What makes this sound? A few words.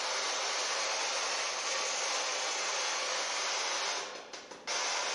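spirit box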